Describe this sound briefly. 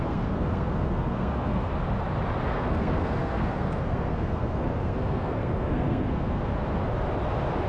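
Steady wind rumble over the microphone mixed with the wash of breaking surf.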